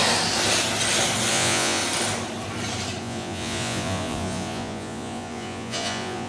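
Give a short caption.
Floor scraper machine running with a steady hum while its blade scrapes tile and thinset mortar off a concrete slab.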